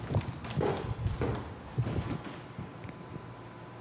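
Footsteps on a hard floor, several steps about half a second apart, growing fainter as the walker moves away.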